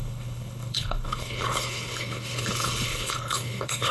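Close-miked chewing of a mouthful of food, quiet, with a few sharp crunches, the clearest about a second in, over a faint steady low hum.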